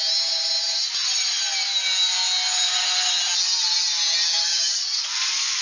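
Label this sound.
angle grinder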